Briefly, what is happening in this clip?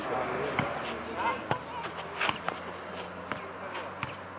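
Irregular thuds of a nohejbal (football tennis) ball being kicked and bouncing on a clay court during a rally.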